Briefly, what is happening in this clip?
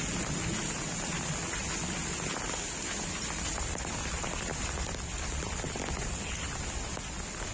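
Heavy monsoon rain falling in a steady hiss, with close drops tapping sharply every now and then.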